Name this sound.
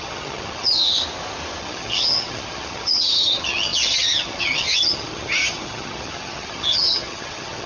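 parakeet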